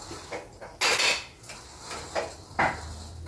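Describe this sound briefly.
A few sharp knocks and clicks.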